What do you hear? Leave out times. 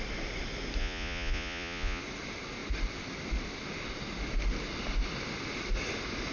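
Steady rush of flowing water from waterfalls.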